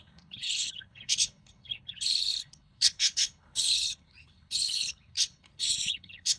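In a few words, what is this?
budgerigar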